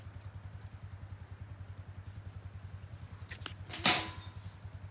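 An engine idling steadily, an even low throb with rapid regular pulses. About four seconds in, a short loud clatter.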